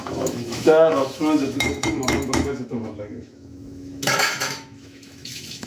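Steel pots and kitchen utensils clinking and scraping on a gas hob and counter, with a run of sharp clinks about one and a half seconds in and a short burst of noise near the end. A steady low hum runs underneath.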